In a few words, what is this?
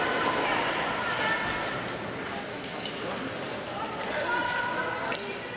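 crowd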